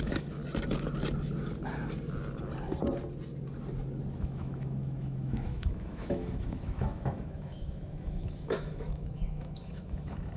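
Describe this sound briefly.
Water dripping and splashing.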